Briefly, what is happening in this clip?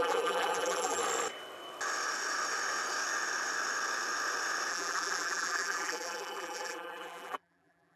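Small benchtop lathe running while a drill bit cuts into a spinning 6061 aluminium crankcase blank, a steady cutting noise over a thin motor whine.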